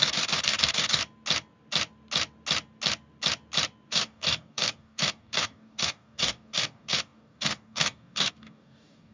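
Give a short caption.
Nikon D750 DSLR's shutter and mirror firing a continuous high-speed burst of 14-bit RAW frames.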